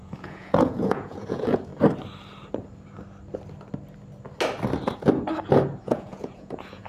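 Packing tape on a cardboard box being slit and scraped open with the point of a pen-like tool: irregular scratches, taps and small rips, in two busy stretches about half a second in and about four and a half seconds in.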